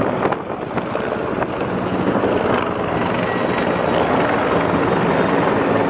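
RCAF Chinook tandem-rotor helicopter and two Griffon helicopters passing low overhead: a steady, loud drone of rotors and turbine engines that grows louder about three seconds in as they come over.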